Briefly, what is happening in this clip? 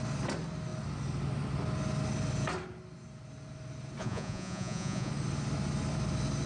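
Hitachi Zaxis hydraulic excavator's diesel engine running steadily as the boom, arm and bucket are worked.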